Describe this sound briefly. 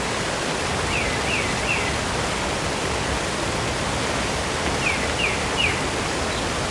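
Waterfall rushing steadily.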